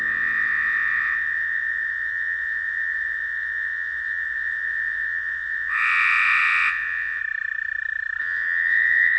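Frogs or toads calling: a continuous high trill runs throughout, and shorter, fuller calls join it twice, about half a second in and again about six seconds in.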